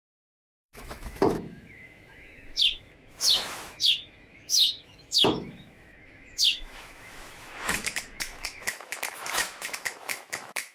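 Female northern cardinal giving about six sharp, downslurred chip calls, with a couple of dull thuds among them. Near the end comes a quick run of light taps.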